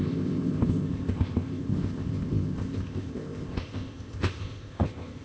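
Double-decker Uday Express train running along the track: a steady low rumble with wheels clacking over the rails, including a few sharp clacks about half a second apart in the second half.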